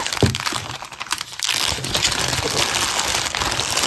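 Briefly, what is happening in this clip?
Packaging crinkling and rustling as a jewelry piece is unwrapped by hand.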